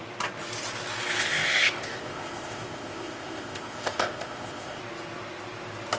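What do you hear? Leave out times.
A small tool working grout paste into the joint between a granite sink counter and wall tiles: scattered light clicks and taps.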